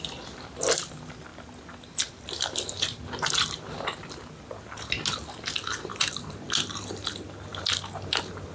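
Close-miked eating sounds: chewing, lip smacks and irregular sharp mouth clicks from people eating rice and egg curry by hand, with fingers mixing rice on steel plates.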